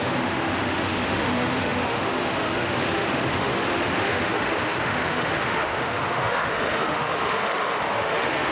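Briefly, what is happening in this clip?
Jet engines of a Himalaya Airlines Airbus A320 on approach and landing.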